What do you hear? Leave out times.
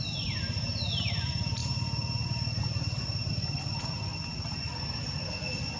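Outdoor background noise: a steady low rumble under constant high, thin whining tones.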